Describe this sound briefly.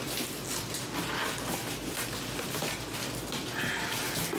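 A cardboard box and its packing being handled and pulled open.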